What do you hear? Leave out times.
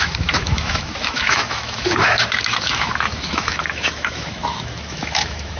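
Footsteps and a dog's paws crunching on lakeshore pebbles: irregular clicks and scrapes of stone on stone, over a steady low hum.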